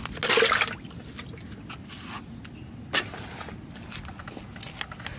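A live climbing perch splashing in shallow water in a metal bucket: one short splash about half a second in, followed by a few faint knocks.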